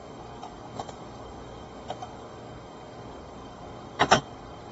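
A few scattered, faint computer keystroke clicks, with a louder pair of clicks about four seconds in.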